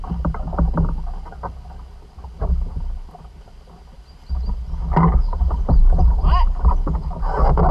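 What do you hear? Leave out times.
Water splashing and sloshing against a plastic sit-on-top kayak as a man climbs back aboard from the water, with irregular knocks and bumps on the hull.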